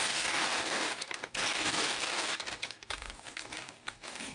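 Crumpled brown kraft packing paper rustling and crinkling as it is handled inside a cardboard shipping box. Two loud bouts of crackling come in the first two and a half seconds, then fainter scattered crackles that die away.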